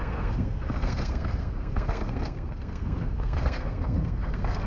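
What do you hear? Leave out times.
Mountain bike riding fast down a dirt singletrack: a steady rush of wind on the camera microphone and tyres on dirt, with the bike's chain and parts clattering in many short sharp knocks over the bumps.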